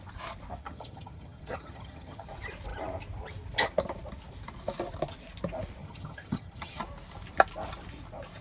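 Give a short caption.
Sow and newborn piglets making scattered short grunts and squeaks.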